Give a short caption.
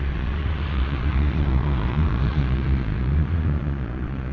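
Jet airliner's engines at takeoff thrust: a deep, steady rumble that fades gradually as the aircraft rolls away down the runway and climbs out.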